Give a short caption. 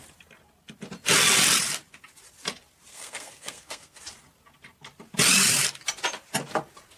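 Handheld cordless drill run in several bursts into a wooden frame.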